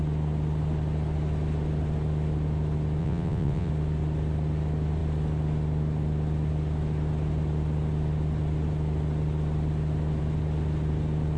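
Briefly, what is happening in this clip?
Straight-piped Peterbilt 389's diesel engine running steadily at highway cruise, a deep drone holding one pitch.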